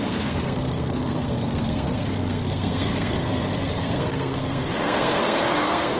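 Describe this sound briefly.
V8 engines of two classic Plymouth drag cars revving, launching and accelerating down a drag strip. The engine pitch climbs and drops repeatedly through the gear changes.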